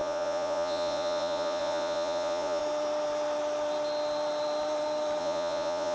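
Football commentator's drawn-out 'gol' cry held on one steady note, loud over the noise of the stadium crowd.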